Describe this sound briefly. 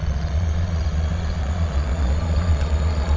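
CSX SD40-2 and SD70MAC diesel-electric locomotives heading a loaded autorack freight train, giving a steady low diesel rumble as the train rolls slowly in toward a stop. A faint thin high tone runs above it, slowly rising.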